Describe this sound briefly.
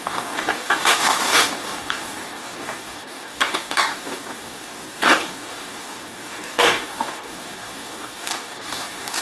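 Plastic blister packaging of a die-cast toy car pack being handled and pried open by hand: scattered crackles, crinkles and sharp plastic snaps in irregular clusters, with short pauses between.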